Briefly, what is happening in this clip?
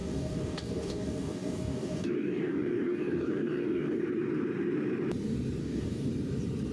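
Airliner cabin noise: the steady low rumble of jet engines and rushing air, heard from inside the cabin by a window seat.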